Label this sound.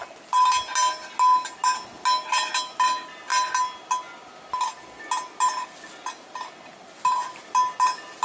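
dog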